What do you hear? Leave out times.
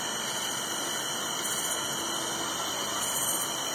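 Steady outdoor evening background noise: an even hiss with a constant high-pitched band and no thunder heard.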